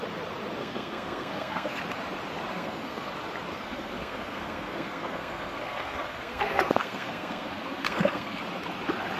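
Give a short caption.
Shallow rocky stream running steadily, with scattered short splashes and sloshes of water from someone wading and reaching into it by hand.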